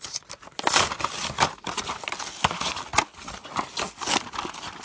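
A toy blister pack being torn open by hand: cardboard backing ripping and the plastic blister crinkling and crackling in an irregular run of rips and snaps.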